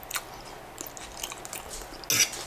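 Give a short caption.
Close-up eating sounds of spicy instant noodles: slurping and chewing, with a metal fork clicking and scraping on the surface of a nonstick electric griddle.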